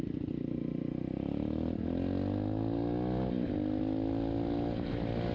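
Pit bike's single-cylinder four-stroke engine pulling hard while riding. The revs climb from about one and a half seconds in, drop sharply at a gear change about three seconds in, then climb again and level off.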